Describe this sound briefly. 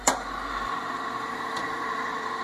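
A convection toaster oven, still switched on, runs with a steady hum.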